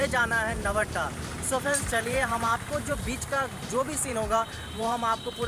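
A man talking, over street traffic with motorcycles passing.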